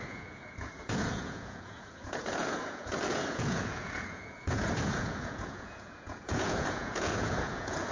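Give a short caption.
Mascletà.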